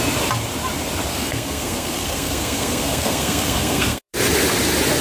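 Running stream water, a steady rushing noise with a few faint clicks. It cuts out abruptly for a moment about three and a half seconds in and returns a little louder.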